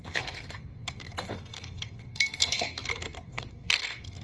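Stiff clear plastic toy packaging crinkling and clicking in irregular bursts as it is pried open by hand and a toy monster truck is pulled out; the loudest crackles come about halfway through and near the end.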